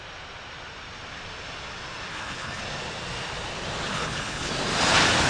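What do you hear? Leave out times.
A Boeing 767-300ER airliner landing, its twin turbofan engines and rushing airflow growing louder as it touches down.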